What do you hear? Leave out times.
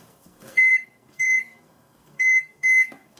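Oster microwave oven, working again after its blown fuse was replaced: the door shuts, four keypad beeps.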